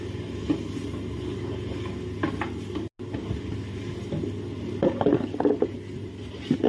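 Wooden spoon stirring mutton in a large steel pot, scraping and knocking against the metal in a few short bursts, loudest about four and a half seconds in, over a steady hiss.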